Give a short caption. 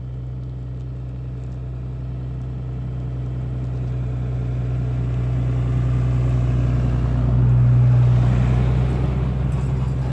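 Tractor engine running steadily as it pulls a hay rake through cut hay.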